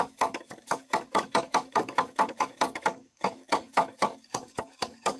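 A large cleaver-like knife chopping rapidly at a green bamboo pole, about five sharp strikes a second with a brief pause midway. A steady low ring from the hollow pole sounds under the strikes.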